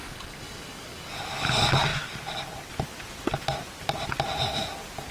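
Close handling noise of a plastic fly box: a rustle with one sharp click about one and a half seconds in, then a run of sharper clicks a second or two later.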